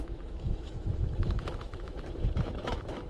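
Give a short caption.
Wind buffeting the microphone of a bicycle-mounted camera while riding, an uneven low rumble.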